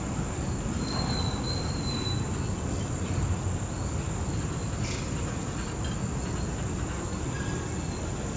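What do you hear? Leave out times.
Freight train of covered hopper cars rolling steadily across a stone arch bridge: a continuous low rumble of wheels on rail, with a couple of brief high wheel squeals.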